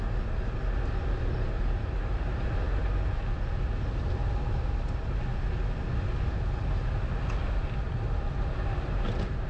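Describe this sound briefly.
Steady driving noise of a road vehicle under way.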